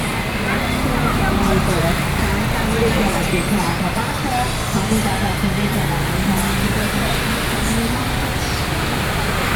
Gongyuan Rd., Luodong Township - traditional market
Walking in different neighborhoods, Walking through the traditional market, Traffic Sound
Sony PCM D50+ Soundman OKM II
27 July, 10:45